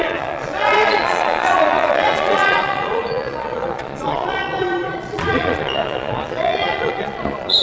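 Basketball bouncing on a gym's hardwood floor amid players' and spectators' voices, then a short shrill referee's whistle blast near the end.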